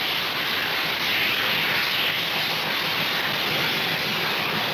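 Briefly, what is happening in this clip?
Steam locomotives of a triple-headed train working past, a steady rushing noise with no clear beat.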